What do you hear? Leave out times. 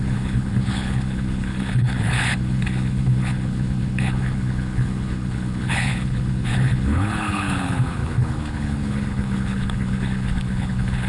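Ski-Doo Summit 800 two-stroke snowmobile engine running under throttle through deep powder.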